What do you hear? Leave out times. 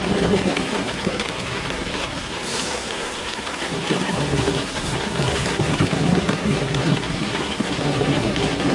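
Thunder rumbling over steady rain. The rumble swells several times.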